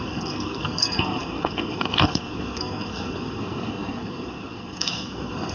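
A few light clicks and taps of small objects being handled, with a sharper knock about one and a half seconds in and another pair just after two seconds.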